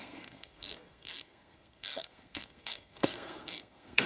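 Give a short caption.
Irregular series of sharp mechanical clicks and short rasping strokes.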